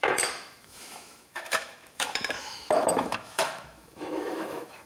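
Stainless steel hotel pans knocking down onto a wooden board, with several sharp clatters, then a rasping scrape near the end as a pan slides across the wood.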